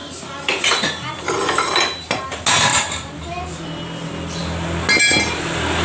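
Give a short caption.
Metal hand tools and engine parts clinking and clanking as a motorcycle engine is taken apart by hand.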